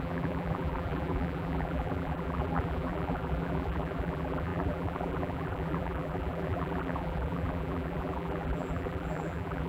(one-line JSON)
{"title": "Valdivia, Chili - LCQA AMB PUNTA CURIÑANCO EL OLIVILLO MORNING BIRDS OCEAN BREEZE MS MKH MATRICED", "date": "2022-08-24 11:00:00", "description": "This is a recording of a forest 'El Olivillo' in the Área costera protegida Punta Curiñanco. I used Sennheiser MS microphones (MKH8050 MKH30) and a Sound Devices 633.", "latitude": "-39.71", "longitude": "-73.40", "altitude": "112", "timezone": "America/Santiago"}